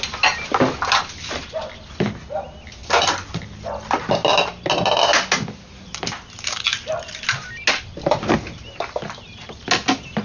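Dishes and metal utensils clinking and clattering at a kitchen counter: an irregular run of knocks and clinks as food is prepared.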